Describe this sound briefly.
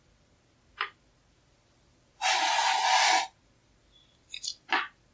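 Knife cutting through kinetic sand.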